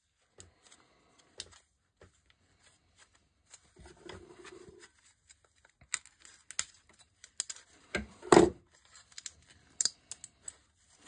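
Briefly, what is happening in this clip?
Small hammer striking the thin sterling silver shell of a weighted candlestick, knocking out its white filler.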